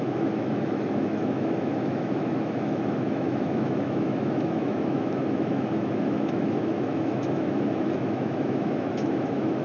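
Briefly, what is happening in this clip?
Steady cabin noise of an Airbus A330-300 in flight, a constant rush of engines and airflow heard from inside the cabin.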